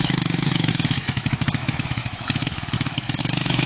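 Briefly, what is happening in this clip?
Motorcycle engine driving a homemade rotary tiller, running steadily under load as the tines work the soil. Its pitch dips and recovers a couple of times.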